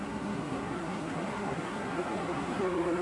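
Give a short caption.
1977 Chevrolet Corvette's 350 small-block V8 accelerating, heard from inside the cabin over steady road noise.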